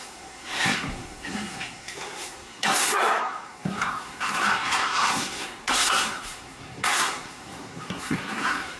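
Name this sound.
plastering trowel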